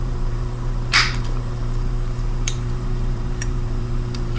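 Small flush cutters snipping through a spot-welded metal tab holding the internal shield of a 6AU6 pentode vacuum tube: one sharp snip about a second in, then a few faint clicks.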